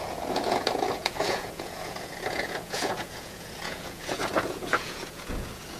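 Scissors cutting through a sheet of paper: a run of irregular snips, with the paper rustling as it is turned.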